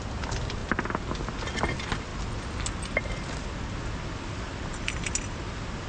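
Wind buffeting the microphone as a low rumble, with scattered clicks and clinks from a climber moving over loose rock and ice.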